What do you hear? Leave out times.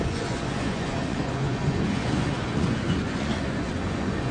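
Freight train's tank cars rolling past: a loud, steady rumble with the clatter of steel wheels over rail joints and a few sharp clicks.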